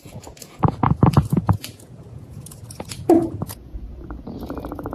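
A few soft knocks and clatters of kitchen handling, then a single clunk with a brief ring about three seconds in. Near the end olive oil starts glugging out of a bottle's metal pour spout into a nonstick frying pan, a fast, even gurgle.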